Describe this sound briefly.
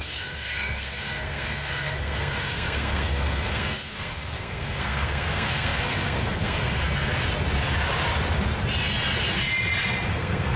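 Steel hopper cars of a long coal train rolling past on the rails: a steady heavy rumble and clatter of wheels over the track.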